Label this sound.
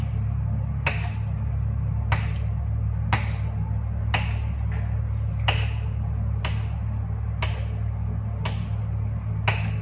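knife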